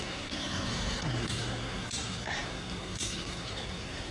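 Close-up eating sounds: scattered sharp clicks and soft wet smacks from chewing and pulling apart a boiled chicken, with a brief high squeak about two and a half seconds in.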